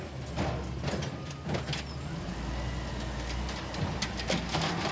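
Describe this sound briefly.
Automated side-loader garbage truck at work: the hydraulic lifting arm whines and clanks as it dumps and sets down a cart. The engine swells several times as the truck pulls forward to the next cart, with air-brake hisses at the stops.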